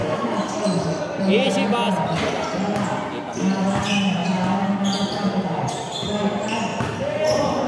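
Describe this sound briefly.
A basketball being dribbled and bounced on a concrete court during play.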